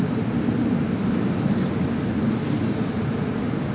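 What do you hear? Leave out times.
Steady running noise inside a moving passenger train car: a continuous deep rumble of wheels and running gear.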